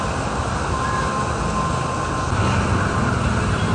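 Steady low background rumble with no speech, of the kind left by distant traffic or wind buffeting a phone microphone.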